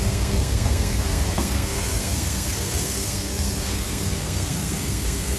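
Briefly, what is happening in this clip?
A steady hiss.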